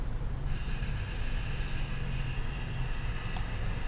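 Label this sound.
computer mouse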